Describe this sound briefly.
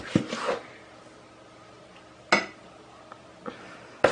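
Large metal spoon scooping flour and knocking against a ceramic measuring cup and a plastic tub.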